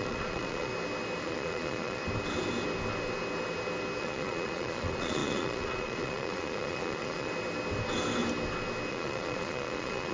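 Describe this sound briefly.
CNC lathe running a threading cycle on a 304 stainless steel part: a steady spindle and machine hum.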